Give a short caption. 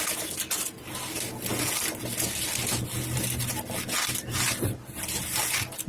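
Sheet of baking paper rustling and crinkling in irregular strokes as hands smooth it down and a steam iron is pressed and shifted over it on an ironing board.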